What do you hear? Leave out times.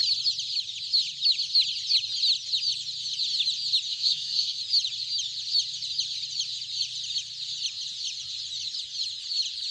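A large flock of five-day-old Golden Misri chicks peeping nonstop, a dense mass of short, high chirps overlapping with no break.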